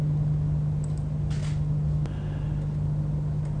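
Steady low hum of running studio equipment, which drops in level a little after halfway, with a few faint clicks and a brief soft rustle about one and a half seconds in.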